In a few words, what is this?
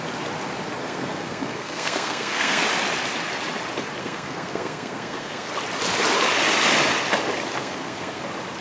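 ocean waves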